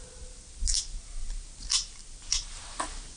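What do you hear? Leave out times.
Hand-held dog nail clippers snipping through a dog's toenails.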